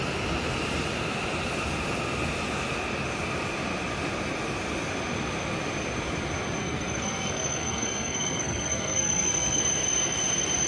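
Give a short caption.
E7 series Shinkansen train pulling in and slowing to a stop.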